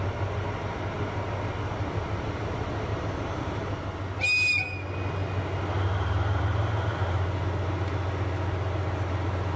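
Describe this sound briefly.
A JR Freight DF200 diesel-electric locomotive runs with a steady low drone as it hauls 14-series coaches slowly past.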